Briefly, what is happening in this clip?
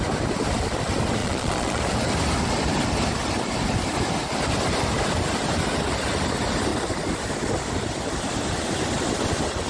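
Floodwater rushing over a dam's gated overflow spillway, a steady heavy rush.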